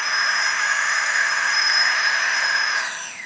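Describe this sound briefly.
Flextail Gear Tiny Pump, a small battery-powered air pump for sleeping pads, switched on with a click.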